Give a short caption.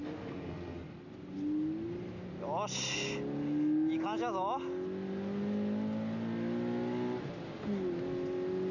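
Toyota 86's flat-four engine heard from inside the cabin, revving up and dropping back again and again as the car accelerates and shifts through the gears, over steady road noise.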